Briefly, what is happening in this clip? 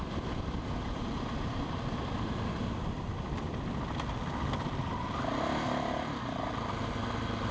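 Husqvarna dirt bike engine running under way, its pitch rising and falling with the throttle and gear changes, over a steady rough low rumble.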